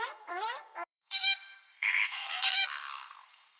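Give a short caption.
A seal gives three short calls that rise in pitch.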